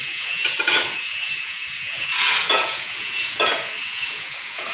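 Beaten rice flakes (aval) poured into hot ghee in a metal pan and stirred with a steel spoon: the spoon knocks and scrapes against the pan three times over a steady faint sizzle.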